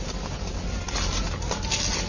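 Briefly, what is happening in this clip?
Sheet of origami paper rustling and crinkling in the hands as it is folded and creased, with scattered soft clicks and crackles over a low steady hum.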